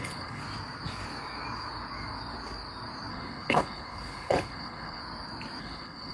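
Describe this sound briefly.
Split firewood logs knocking against each other as they are picked up and stacked by hand.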